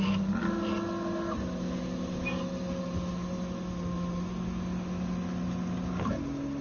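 Original Prusa i3 MK3 3D printer's stepper motors whining while printing the slow first layer: steady tones that jump to a new pitch each time the print head changes speed or direction, over a low hum. A sharp click near the end.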